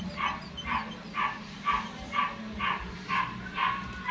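A dog barking over and over in the background, about two short barks a second at an even pace, with a steady low hum underneath.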